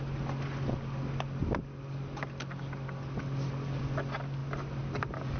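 Boat engine running with a steady low hum, with scattered light clicks and knocks on top, the clearest about one and a half seconds in.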